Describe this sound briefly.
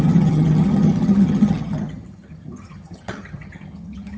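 Suzuki DF 9.9BS two-cylinder four-stroke outboard motor running steadily at low revs during a test run.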